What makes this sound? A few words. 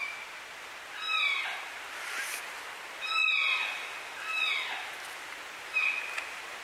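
animal call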